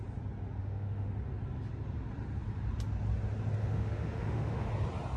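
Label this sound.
motor vehicle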